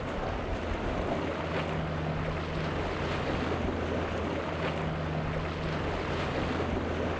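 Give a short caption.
Outboard motors droning steadily under the rush of choppy surf, with wind gusting on the microphone.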